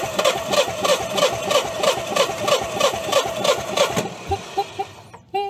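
A Generac standby generator's twin-cylinder engine is cranked over on its starter with the spark plugs out for a compression test, chugging at about four pulses a second. The cranking stops about three and a half seconds in.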